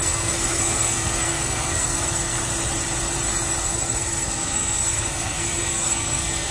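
Claas Lexion combine harvester running as it harvests: a steady engine and threshing drone with a constant tone through it.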